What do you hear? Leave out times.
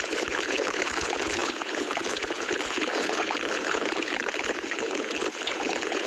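Steady rain sound: an even, unbroken rushing hiss that doesn't change.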